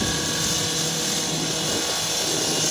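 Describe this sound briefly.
Handheld rotary cutting saw cutting into the steel body of a garbage truck.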